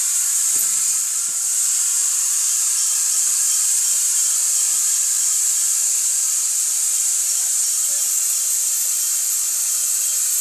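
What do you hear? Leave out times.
Steady, loud hiss of steam venting from Bear Harbor #1, a small Marschutz & Cantrell 'Gypsy' logging steam locomotive.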